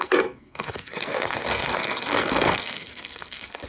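Clear plastic packaging bag crinkling as it is handled, with a small packaged power adapter inside.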